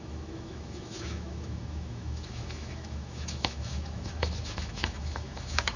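Hands handling a leather belt strap fitted with a brass ring and brass rivets: rustling with a few light clicks, the sharpest near the end, over a low steady rumble.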